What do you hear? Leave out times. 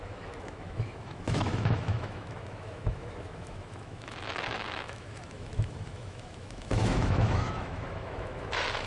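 Aerial firework shells bursting.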